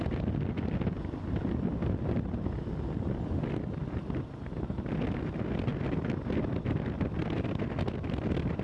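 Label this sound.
wind noise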